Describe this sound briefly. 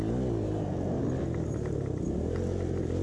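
Dirt bike engine running and revving up and down over and over with the throttle while riding a rough trail, heard close from the rider's helmet camera.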